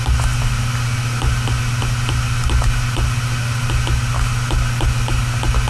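Stylus tip tapping and clicking on an iPad's glass screen while numbers and commas are handwritten: short sharp clicks at uneven spacing, a few a second, over a steady low hum.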